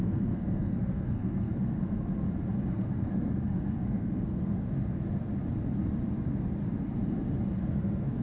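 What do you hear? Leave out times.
Steady low rumble of a jet airliner's cabin in flight: engine and airflow noise heard from a window seat over the wing, during the descent toward landing.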